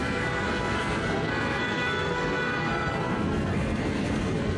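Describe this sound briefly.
Norfolk Southern freight train rolling past close by: freight cars rumbling and clacking over the rails. Over this, a long chord-like tone sounds several times, which fits a locomotive horn blowing a crossing signal ahead.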